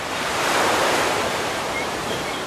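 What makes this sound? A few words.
ocean waves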